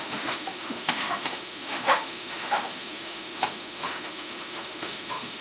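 Cauliflower rice frying in butter and Parmesan, stirred in a frying pan with a silicone spatula: a steady high sizzle with irregular scraping strokes about once or twice a second.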